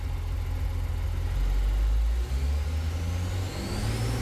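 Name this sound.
diesel engine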